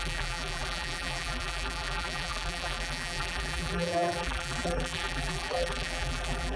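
Chiton curry sizzling steadily in a metal pan over a wood fire. Near the end, a metal spoon stirring it clicks sharply against the pan a few times.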